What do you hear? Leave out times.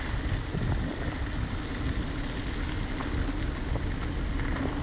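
Mountain bike descending a rough trail: wind rushing over the microphone and tyres rolling, with the bike knocking and rattling over bumps.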